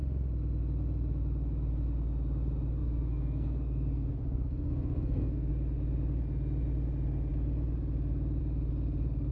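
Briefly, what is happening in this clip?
Ducati Monster 1100 EVO's air-cooled L-twin engine running through a Termignoni exhaust while being ridden.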